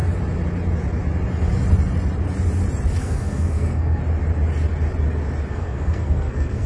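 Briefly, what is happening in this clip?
Road noise inside the cabin of a moving Jaguar I-Pace Waymo robotaxi: a steady low rumble of tyres on the road, with no engine note because the car is electric.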